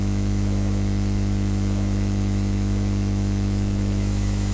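Hot air rework station blowing on a circuit board: a steady low hum with an even hiss of air, heating the solder joints of an EEPROM chip to desolder it.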